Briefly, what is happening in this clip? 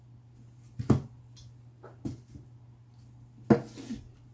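Kitchen knife chopping through a large Korean radish into thick rounds and striking a plastic cutting board.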